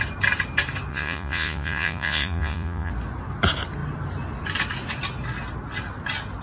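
Small metal nut being hand-threaded onto a bolt through a metal rack's base bracket: a string of light, irregular metallic clicks, with one sharper knock about three and a half seconds in.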